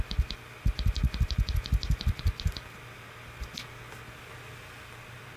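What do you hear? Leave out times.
A lubed and filmed Gateron Black Ink linear switch pressed and released by hand, close to the microphone.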